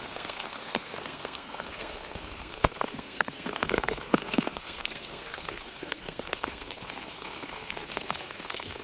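Steady heavy rain falling on hillside scrub and grass, with sharp drop hits close to the microphone throughout. A run of louder close knocks comes about three to four seconds in.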